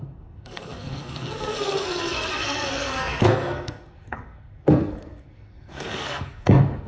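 DeWalt cordless drill driving a screw into a plywood drawer box to fix a caster. Its motor whirs for about three seconds, the pitch dropping as the screw seats, and it ends in a sharp knock. Two more sharp knocks follow, about a second and a half apart.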